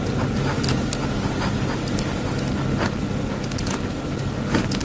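Pen writing on paper: faint scratching strokes, with two brief sharper ticks about four and five seconds in.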